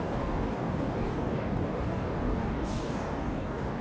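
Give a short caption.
Steady rumbling noise of an elevated subway line as a train approaches along the tracks.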